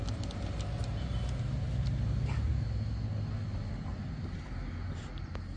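Low rumble of a car passing on a nearby road, loudest in the first few seconds and then slowly fading away.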